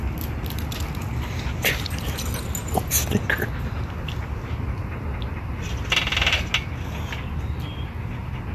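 Small dogs playing with a toy: one sharp click about one and a half seconds in, a few lighter clicks soon after, and a brief rattle about six seconds in, over a low steady hum.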